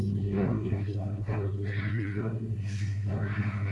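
Sev frying in hot oil in a kadhai over a steady low hum, while a slotted ladle stirs the strands. Two short, wavering high pitched calls sound over it, about two and about three and a half seconds in.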